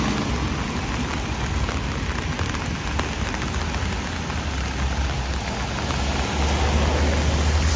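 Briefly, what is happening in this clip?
Steady rain falling on pavement and other hard surfaces.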